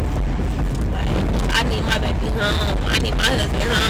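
Loud, steady low rumble of road and engine noise inside a moving Honda minivan's cabin. A woman's voice comes in over it from about a second in.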